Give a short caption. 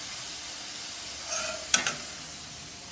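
Oil sizzling in a steel kadai as deep-fried soya-chunk balls are lifted out with a perforated metal ladle, with a dozen or so sharp clicks and knocks of the ladle against the pan.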